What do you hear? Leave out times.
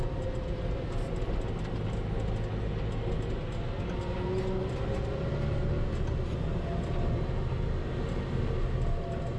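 Volvo L60H wheel loader's diesel engine running steadily under load while its front V-plow pushes through deep snow drifts, with the rush of snow being shoved aside. A faint whine runs over the drone and wavers slowly in pitch.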